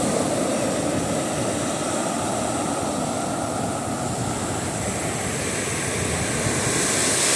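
Small waves breaking and washing up a sandy beach in a steady surf wash, swelling louder near the end as a wave runs in.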